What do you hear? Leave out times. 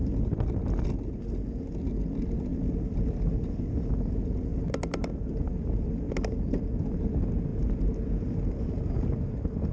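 Steady low rumble of a small vehicle on the move.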